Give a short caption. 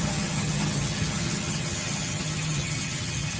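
Wood-Mizer LT15 bandsaw mill's gas engine running steadily under load as the band blade saws through an ash log.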